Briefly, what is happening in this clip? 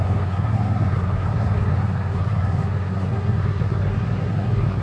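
Husqvarna LGT2654 lawn tractor engine running steadily as the tractor is driven along.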